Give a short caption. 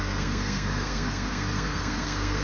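Crate and tray washing machine running: a steady hiss of water spraying inside the washing tunnel over a low, steady motor hum.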